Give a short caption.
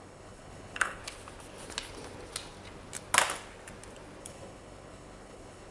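Pen drawing on a sheet of paper: a scattering of short scratches and sharp taps of the pen tip.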